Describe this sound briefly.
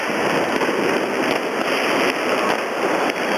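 Dense, unbroken barrage of many fireworks and firecrackers going off at once.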